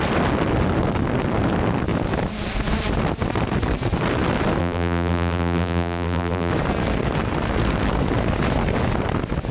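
Motors and propellers of a DJI F550 hexacopter running, heard from the camera it carries, with wind buffeting the microphone as it descends. A steady, loud rushing noise that wavers in level.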